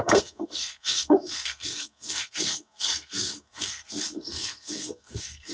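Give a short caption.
Stone roller rubbed back and forth over a flat Kerala grinding stone (ammikkallu), crushing grated coconut with garlic and cumin into a coarse paste.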